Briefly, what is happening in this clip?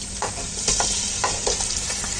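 Oil with onions and green chillies sizzling steadily in a frying pan as marinated chicken pieces are pushed off a plate into it with a wooden spoon. Several sharp clacks of the spoon against plate and pan.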